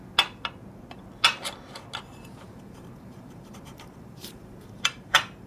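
Sharp metal clicks and clinks of steel shift forks and the shift rail being moved by hand in a Borg Warner T5 transmission's shift cover. There are several in the first two seconds, then a few more near the end.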